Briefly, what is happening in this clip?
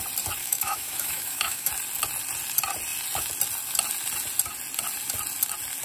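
Sliced onions sizzling in hot oil in a stone-coated nonstick pan.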